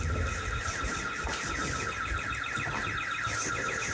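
A building's alarm sounding faintly and continuously as a steady high tone with a fast pulsing warble over it, set off by people entering the building.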